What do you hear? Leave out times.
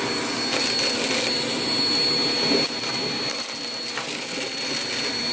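Bagless upright vacuum cleaner running on a rug and sucking up scattered confetti, a steady high whine over the motor noise with a fine crackle of debris going up the nozzle. Its loudness swells and dips several times as it is worked over the mess.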